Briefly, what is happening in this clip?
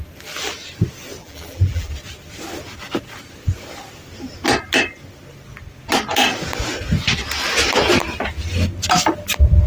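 Irregular knocks, clicks and rubbing from a hand patting and stroking a train's fabric seat, overhead luggage rack and plastic wall panel.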